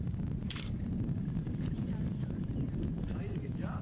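Low, uneven rumble of wind buffeting the microphone, with one sharp click under a second in and a faint distant voice near the end.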